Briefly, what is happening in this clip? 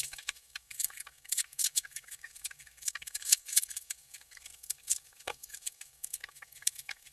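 Small knife blade scraping and prying a dry paper pastedown off a bookboard.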